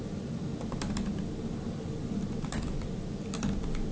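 A handful of faint, irregularly spaced keystrokes on a computer keyboard, typing a short command.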